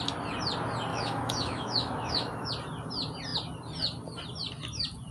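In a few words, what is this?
bird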